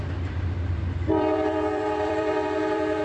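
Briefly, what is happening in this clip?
A CSX diesel locomotive's multi-chime air horn sounds the grade-crossing signal (long, long, short, long) as the train approaches, over a steadily ringing bell and the low rumble of the diesel engine.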